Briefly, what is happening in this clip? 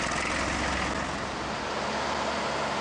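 Engines of classic tractors running as several of them drive past one after another, the engine note rising and falling as each goes by.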